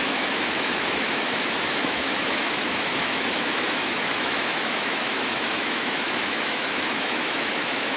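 Steady rain falling on the surface of a river, an even, unbroken hiss.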